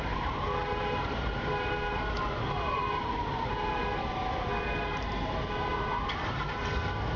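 Emergency vehicle siren wailing, rising and falling in slow sweeps, over a horn-like tone that pulses on and off about twice a second.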